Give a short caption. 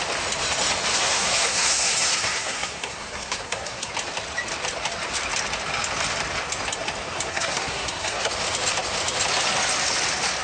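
Steam locomotive approaching and passing.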